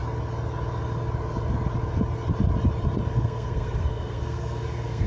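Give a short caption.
Claas Dominator 108 combine harvester running steadily while harvesting corn: a continuous engine and threshing drone with a steady high whine.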